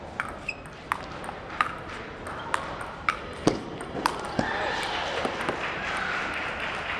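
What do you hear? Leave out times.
Table tennis rally played with sandpaper paddles.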